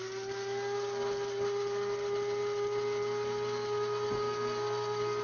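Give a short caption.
Electric blade spice grinder grinding cardamom seeds.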